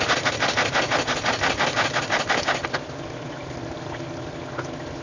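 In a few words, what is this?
food chopper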